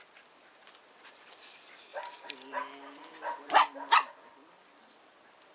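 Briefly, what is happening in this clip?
Shiba Inu puppies barking while they play-fight.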